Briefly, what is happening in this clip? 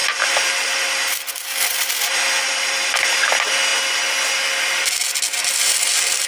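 Stick (arc) welding on steel tube: the electrode's arc crackles and sizzles steadily, with a few sharp pops and a couple of brief breaks in the arc.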